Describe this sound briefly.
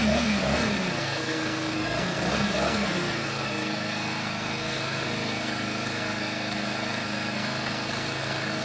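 Small four-stroke petrol engine of a new ALDI leaf blower running on its first run-in, mostly idling steadily.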